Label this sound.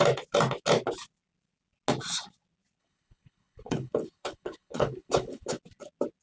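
scissors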